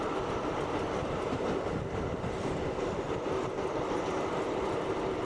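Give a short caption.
Passenger express train running at speed, heard from aboard a coach: the wheels run on the rails in a steady, loud rumble with no letup.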